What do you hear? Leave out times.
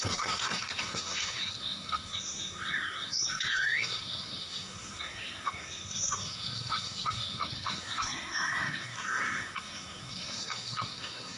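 Olive-winged bulbul calling faintly.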